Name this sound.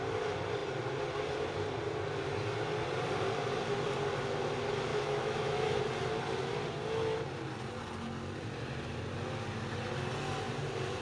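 race cars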